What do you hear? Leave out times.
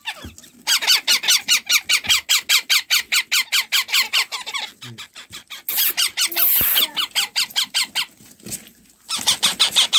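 Month-old parakeet chicks calling. A few gliding whistled calls come first.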